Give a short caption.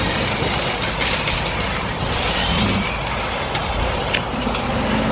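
Two-stroke KTM EXC enduro dirt bike engines running, a low, muffled rumble without clear revving.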